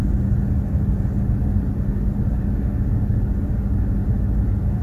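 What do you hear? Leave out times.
Container ship under way: a steady low rumble of its engine and machinery, with a constant hum riding on it.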